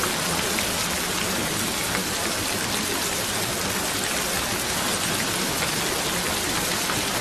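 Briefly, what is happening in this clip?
Steady rain falling: an even hiss with fine, scattered drop taps, unchanging throughout.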